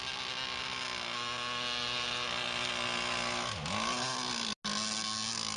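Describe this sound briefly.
Radio-controlled model speedboat's small motor whining at high revs out on the water, its pitch rising and falling as the boat runs and turns.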